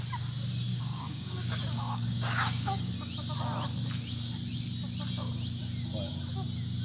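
Chickens clucking and making short scattered calls, one louder call about two seconds in, over a steady high-pitched hiss and a low hum.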